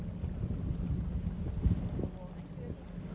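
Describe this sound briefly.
A sailing yacht's inboard engine running steadily under way, a low even hum.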